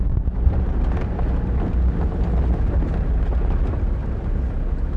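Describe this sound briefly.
Off-road 4x4 driving on a rough forest track.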